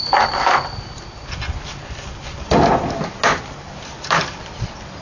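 A few separate knocks and clicks of a scoped M1A rifle being handled and settled on a bench rest, the loudest near the middle; no shot is fired.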